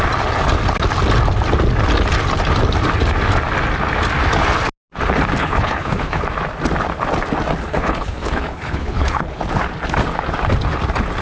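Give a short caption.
Fatbike tyres rolling over a gravel and loose-stone track, heard through a handlebar-mounted GoPro: a steady low rumble and wind on the microphone, with many small rattles and knocks from the stones and bike.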